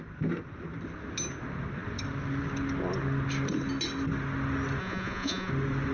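Scattered metallic clinks of an adjustable wrench and bolts on the tractor's iron as a bolt is fitted and turned. A steady low hum runs underneath from about one and a half seconds in.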